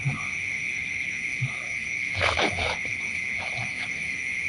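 Steady night-time chorus of crickets, a continuous high trill, with a few short harsh noises on top: one right at the start and the loudest pair about two and a half seconds in.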